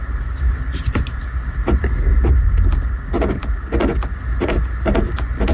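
Fountain pen nib scratching across paper in a series of short, soft writing strokes, sparse at first and more frequent in the second half.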